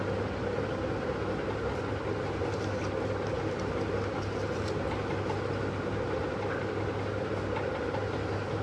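A steady mechanical hum, with faint paper rustles and light ticks as folded paper pieces are handled and pressed together.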